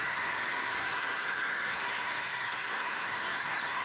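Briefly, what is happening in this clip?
Model freight train running past on its track: a steady whine from the locomotive's electric motor and wheels, with faint rapid clicking of the wheels on the rails.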